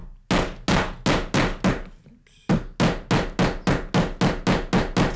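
White poly mallet striking a metal setting punch again and again, about three sharp blows a second with a short pause partway through, setting a rivet cap on a leather sheath against a metal support.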